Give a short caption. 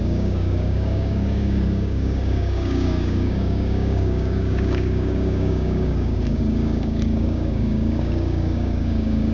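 ATV engine running under throttle while riding a trail, its pitch rising and falling again and again as the rider gets on and off the gas.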